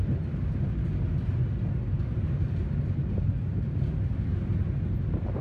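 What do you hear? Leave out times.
Steady low rumble of a boat under way, heard on board.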